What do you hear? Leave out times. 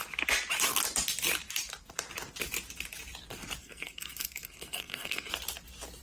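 Plastic protective film being peeled off a metal business card case.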